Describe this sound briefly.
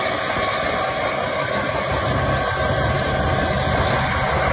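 KiHa 261 series diesel railcar idling at a standstill.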